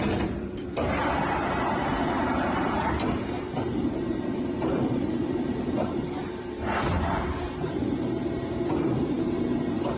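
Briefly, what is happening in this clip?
Mazak HTC 400 horizontal CNC machining centre running, with a steady mechanical hum and a low tone. Sliding and clunking sounds come from the machine.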